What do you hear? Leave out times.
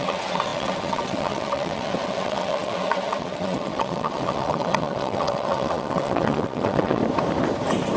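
Bicycle riding along a paved city bike lane.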